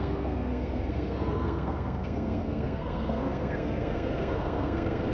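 Busy city street traffic noise, dominated by the engine of a small community bus running close alongside, with a steady low rumble.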